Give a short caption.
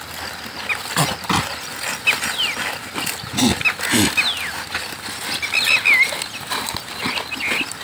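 A herd of goats and sheep grazing: scattered soft tearing of grass and hoof steps.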